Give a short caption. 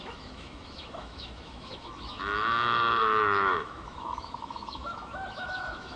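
Cattle mooing.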